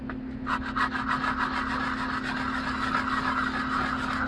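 A steel food can scraped against a concrete step, steady scraping from about a second in, to grind through the rim of the lid. A steady low hum runs underneath.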